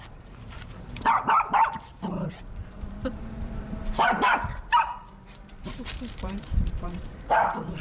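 Small dog barking in short, sharp bursts while it tries to get a cat to play: three quick barks about a second in, a few more around the middle, and one near the end.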